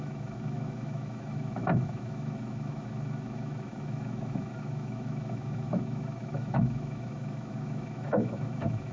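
Car engine idling low and steady, with a few short sharp knocks: one about one and a half seconds in and two more near the end.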